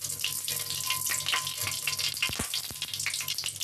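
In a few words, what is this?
frying oil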